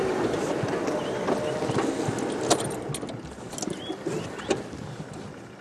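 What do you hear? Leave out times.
Open safari vehicle driving on a rough dirt track: a steady wavering engine note with knocks and rattles over bumps.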